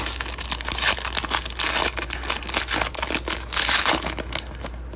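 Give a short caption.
Foil wrapper of an Upper Deck Synergy hockey card pack being torn open and crinkled by hand.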